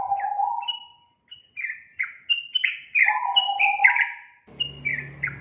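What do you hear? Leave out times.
Yellow-vented bulbul (trucukan) singing: phrases of quick bubbly chirping notes, broken by short pauses.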